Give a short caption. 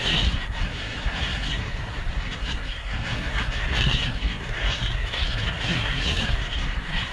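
Steady wind buffeting the microphone over the constant rush of a wide, fast river below, the level swelling and easing in gusts.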